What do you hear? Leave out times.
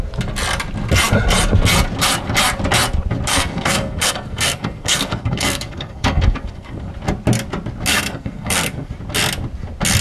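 Hand ratchet wrench working a bolt.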